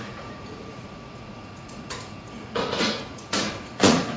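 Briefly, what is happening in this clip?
Scattered light metallic clicks, clinks and scrapes of a valve spring compressor and valve keepers against a compressed valve spring and retainer on a cylinder head, as the keepers are worked into place.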